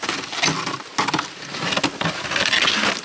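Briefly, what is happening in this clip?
Loaded sled being hauled up a snowy creek bank in uneven pulls: scraping and crunching through the snow, with knocks and rattles from the gear on it.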